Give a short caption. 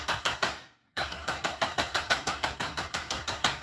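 Fluorescent light fixture on a magnetic ballast.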